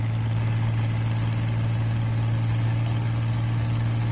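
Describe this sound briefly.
International Harvester farm stock tractor's engine working under load as it pulls a weight-transfer sled, a steady low engine drone.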